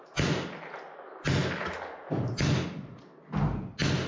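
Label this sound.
gunshot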